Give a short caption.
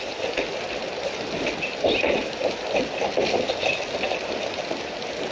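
Dogs moving about on a wooden deck.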